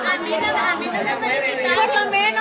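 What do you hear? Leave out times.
Several women talking over one another in Spanish, a lively overlapping chatter with no break.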